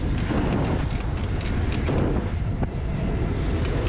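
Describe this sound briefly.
Steady wind rushing over the microphone as a mountain bike rolls along an asphalt city street, with the hum of road traffic underneath.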